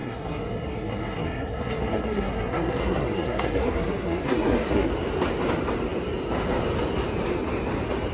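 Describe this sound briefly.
R160A subway train pulling into an elevated station.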